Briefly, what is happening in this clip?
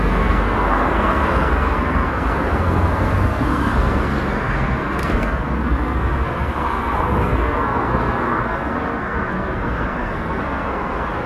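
Steady noise of a moving vehicle on a ride.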